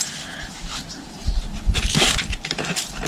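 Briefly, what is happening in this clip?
Irregular rustling and crunching, like footsteps on a forest trail, mixed with sharp clicks and clinks of handled gear.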